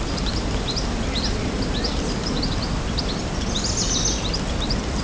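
Small birds chirping in the background, a scatter of short, quick high chirps, over a steady low outdoor rumble.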